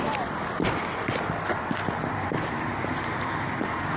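Footsteps on a rocky trail covered in dry leaves: a handful of short, irregular steps over a steady outdoor background hiss.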